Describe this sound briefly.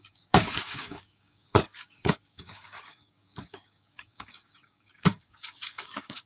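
Raw fish being salted by hand in a plastic basin: irregular wet slaps and taps as the fish are turned and pressed against the basin, with a few short rustling bursts as salt is sprinkled on.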